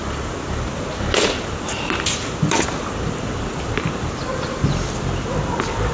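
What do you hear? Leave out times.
Tennis ball struck by rackets and bouncing on a hard court during a warm-up rally.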